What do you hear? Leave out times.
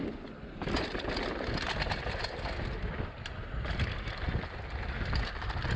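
Mountain bike descending a dirt downhill trail: tyres running over dirt and gravel, with frequent knocks and rattles from the bike over bumps and wind rushing over the microphone.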